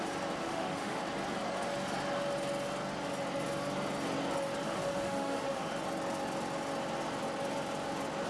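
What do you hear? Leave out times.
John Deere X585 garden tractor running steadily under way, its engine and drivetrain giving an even drone with a steady whine over it.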